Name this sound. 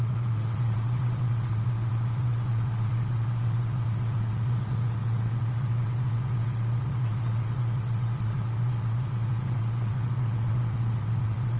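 engine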